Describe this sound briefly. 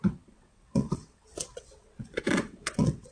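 About eight short, sharp plastic clicks and knocks at irregular intervals as the airbag module is pressed into a VW steering wheel to snap it onto its retaining clips; the click is the sign that the module is seated.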